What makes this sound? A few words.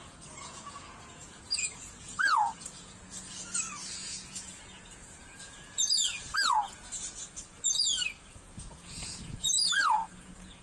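animal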